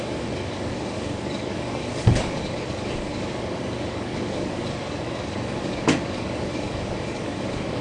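Hugger four-blade ceiling fan running with a steady motor hum and whir. A few sharp clicks cut through as the fan's light is switched on, the loudest about a third of the way in and again past halfway.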